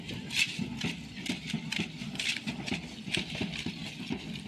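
A troupe of folk dancers' rattling and stamping in a steady rhythm, crisp shaken accents over low thuds of feet on pavement, about two or three beats a second.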